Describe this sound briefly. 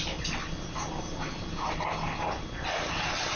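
A utensil scraping and clicking against a skillet in irregular strokes as noodles and eggs are stirred.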